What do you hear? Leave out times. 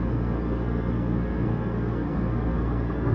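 Steady hum with a thin high whine running under it, and scattered light clicks and taps as a black cardboard product box is handled and its lid opened.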